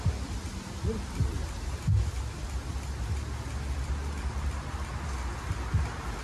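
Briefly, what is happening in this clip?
Dull low thumps at irregular intervals.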